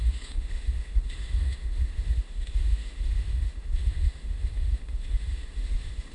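Wind buffeting the microphone as a low rumble, over faint swishes of skis gliding on snow, about one stride a second.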